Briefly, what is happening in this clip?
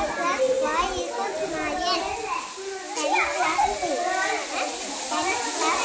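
Young children's voices talking and chattering, high-pitched and steady throughout.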